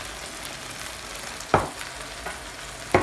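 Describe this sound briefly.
Okra, leeks, tomatoes and smoked fish frying in oil in a non-stick frying pan, a steady sizzle, with three sharp knocks.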